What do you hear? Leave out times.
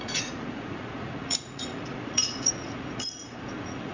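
Small forged iron pieces clinking as they are set down on a steel anvil face.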